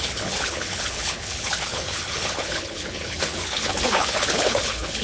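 Water from a garden hose running and splashing over a husky's wet coat and onto concrete as it is scrubbed, busier about four seconds in, with one short sharp knock near the end.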